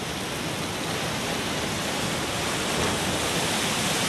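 Steady rushing of a small waterfall pouring over rock into a river pool.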